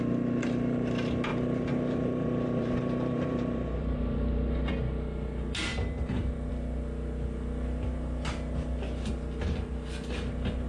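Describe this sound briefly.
Corded power saw cutting the chimney hole through ribbed steel roof sheeting.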